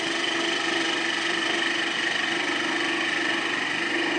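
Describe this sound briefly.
Small wood lathe running while a turning tool cuts into a spinning wooden blank, throwing off shavings: a steady hum with the hiss of the cut.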